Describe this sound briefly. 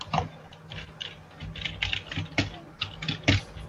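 Typing on a computer keyboard: a couple of key presses early.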